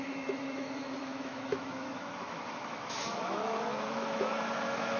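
Heavy truck or bus engine running close by, with a short hiss of its air brakes about three seconds in.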